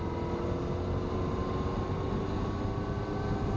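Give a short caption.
Motorcycle engine running on the move, its pitch rising and falling with the revs over steady wind and road noise.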